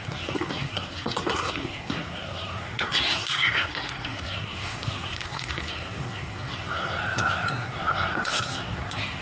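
Clicks and clatter of boiled chicken feet tumbling from a metal scoop into a stainless steel colander, loudest about two and a half to three and a half seconds in. A rooster crows once, about six and a half seconds in.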